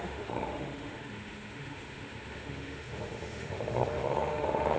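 Subaru Impreza's flat-four boxer engine revving up and down as the car is driven hard through a cone course. It grows louder and climbs in pitch over the last couple of seconds.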